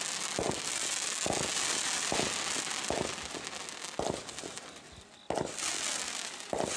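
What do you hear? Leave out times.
Small fireworks firing one after another.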